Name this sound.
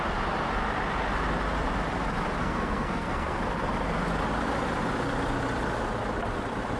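road traffic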